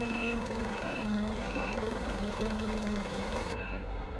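Forklift reversing: its back-up alarm beeps about one and a half times a second over the steady running of its engine. The beeps pause for about two seconds a little past halfway, then start again.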